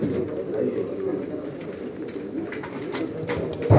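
Low, indistinct murmur of voices in the room, with a few faint camera shutter clicks, one at the start and several in the last second.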